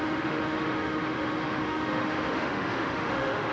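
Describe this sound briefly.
Peterbilt semi truck's diesel engine idling steadily, with a constant hum running through it.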